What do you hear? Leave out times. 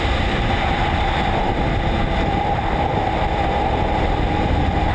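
Arctic Cat ZR4000RR snowmobile running flat out across lake ice, its engine holding a steady high note under heavy wind rush on the microphone.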